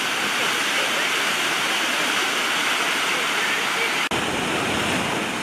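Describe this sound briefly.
Muddy floodwater rushing through a swollen wadi and churning over a low concrete crossing: a loud, steady rush of turbulent water.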